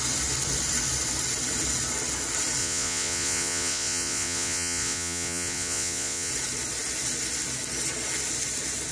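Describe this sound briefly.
Dual-shield flux-cored wire welding arc (.045 wire) running a continuous bead on a steel I-beam joint: a steady, unbroken sizzle.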